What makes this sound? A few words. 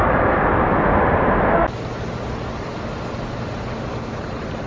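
water slide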